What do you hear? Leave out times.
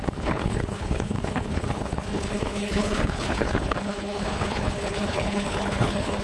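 Quadcopter drone's electric motors and propellers buzzing in flight.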